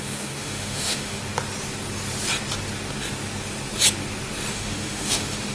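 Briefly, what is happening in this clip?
Buck knife blade stroked along a leather strop loaded with white polishing compound.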